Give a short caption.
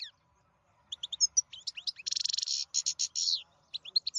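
Wild-caught European goldfinch singing.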